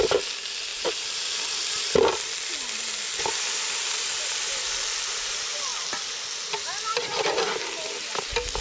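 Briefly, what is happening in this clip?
Food sizzling and frying in a hot pan: a steady hiss.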